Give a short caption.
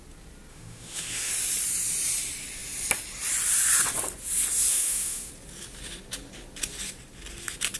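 Paper pages of an old hardbound encyclopedia being turned by hand.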